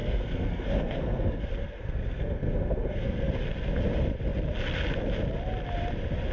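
Waterfall crashing into the sea, a steady loud roar of falling water, with wind and spray buffeting the microphone.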